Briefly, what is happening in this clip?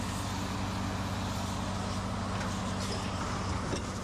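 A vehicle engine idling with a steady low hum, with a few clanks of scrap metal being handled off a trailer.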